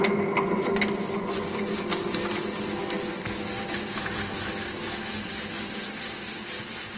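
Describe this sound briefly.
Strings inside an open grand piano being rubbed in fast, even back-and-forth strokes, a faint rasping that slowly dies down. It starts as the ringing of the piano's last notes fades away.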